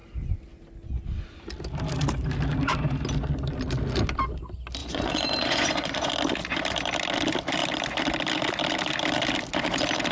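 Anchor chain paying out over the bow windlass: a continuous metallic clatter of links that starts about one and a half seconds in and grows louder and denser from about four and a half seconds in.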